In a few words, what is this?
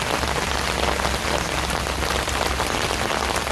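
rain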